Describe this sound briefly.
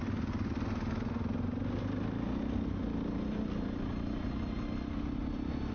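Dirt bike engine running steadily at a constant speed, heard from on the bike itself while riding a gravel track.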